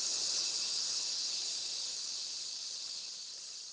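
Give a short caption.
A long, sustained "sss" hiss made into the microphone and run through a de-esser plugin (Techivation T-De-Esser) whose threshold is being pulled down. The sibilance is being cut harder as the threshold drops, so the hiss fades steadily quieter.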